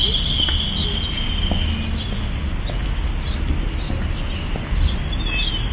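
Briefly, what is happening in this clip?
Outdoor city-park ambience on a wet day: a steady low background rumble with scattered small ticks and bird chirps.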